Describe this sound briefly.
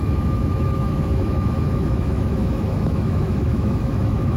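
Steady cabin noise inside a Bombardier CRJ-900 airliner in flight. A loud, even rumble of airflow and the rear-mounted jet engines, with a thin steady whine on top.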